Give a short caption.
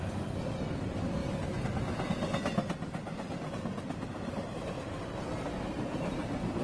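Freight train of CSX intermodal well cars rolling past, its wheels clattering steadily over the rail joints. Wavering high wheel squeals rise and fade several times along the way.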